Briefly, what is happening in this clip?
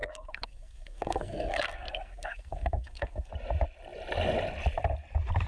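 River water sloshing and splashing against a waterproof camera held at the surface, with a constant low rumble of water buffeting the housing, muffled gurgling when the camera dips underwater, and a few sharp knocks.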